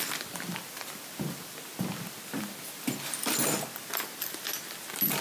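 Handling noise from parts being moved around in a cardboard box: scattered light knocks and rustles, the loudest a sharp knock about three and a half seconds in and a few more near the end.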